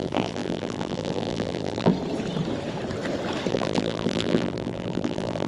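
Choppy water lapping and splashing against a kayak hull, with wind on the microphone and a few sharp knocks, the loudest a bit under halfway through.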